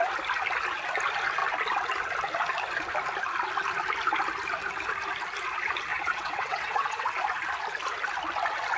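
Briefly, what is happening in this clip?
Small forest stream babbling steadily over logs and stones, a dense, even trickling without pause.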